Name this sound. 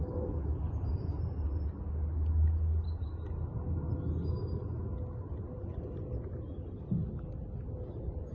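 bird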